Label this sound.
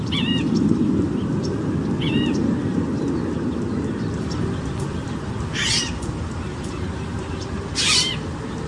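scrub-jay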